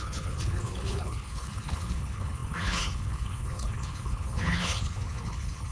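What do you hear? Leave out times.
An animal calling repeatedly.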